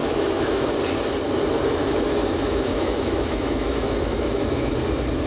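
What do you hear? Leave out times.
Boeing 737-500's CFM56 jet engines spooling up for a rolling takeoff, heard inside the cabin: a steady loud noise with a faint whine that climbs slowly in pitch, over the rumble of the wheels on the runway as the plane accelerates.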